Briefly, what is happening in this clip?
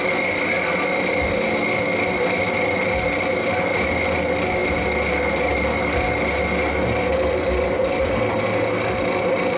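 LeBlond engine lathe running under power while cutting a thread, with a steady gear whine.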